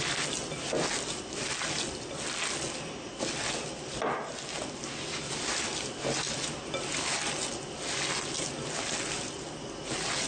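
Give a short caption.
A hand kneading and squishing raw ground beef mixed with mushroom pâté in a ceramic bowl: irregular wet squelches.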